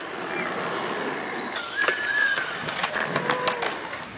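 Skateboard flip tricks on concrete: a sharp clack of the board at the start, a strong pair of clacks near the end, and lighter board and wheel knocks in between. A brief wavering whistle-like chirp sounds midway.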